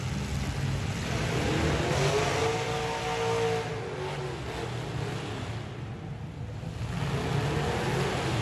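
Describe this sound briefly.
Demolition derby vehicle engines running over a steady low rumble.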